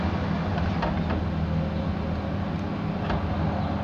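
A wooden spatula scrapes and knocks against a non-stick frying pan a few times as thick curry is scooped into a bowl, over a steady low hum.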